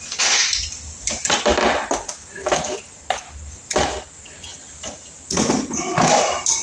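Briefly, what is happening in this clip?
Irregular clicks, scrapes and rustles of hand work on electrical cable: a tool working at the sheathing and the wires being handled as they are stripped and pulled apart.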